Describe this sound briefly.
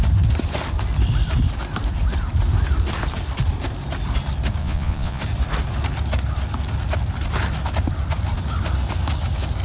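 Hoofbeats of a sorrel American Quarter Horse gelding loping on sand, a run of soft thuds over a steady low rumble.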